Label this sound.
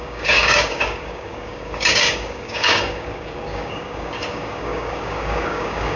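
parrot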